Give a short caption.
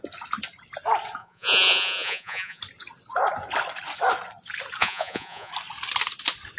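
Footsteps sloshing and splashing irregularly through mangrove swamp mud and shallow water.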